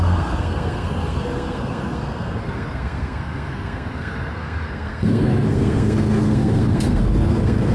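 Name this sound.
traffic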